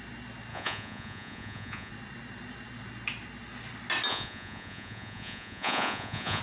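Kitchen clatter of dishes and utensils: a few sharp knocks and clinks, one ringing clink about four seconds in, then a longer, louder clatter near the end, over a steady low hum.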